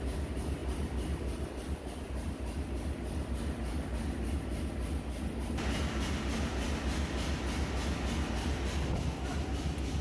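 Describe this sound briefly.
Engine-room machinery running: a steady, loud low drone with an even, rapid pulse, as from diesel engines running on board ship.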